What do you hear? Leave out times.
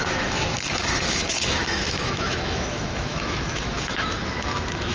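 Leaves and twigs rustling as leaves are picked off a plant by hand, with several sharp snaps of stems breaking.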